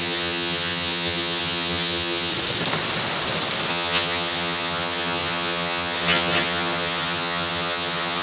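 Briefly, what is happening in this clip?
Steady rush of flowing water.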